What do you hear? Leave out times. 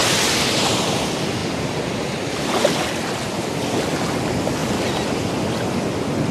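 Atlantic Ocean surf breaking on a sandy beach and washing up the shore: a steady rush of waves.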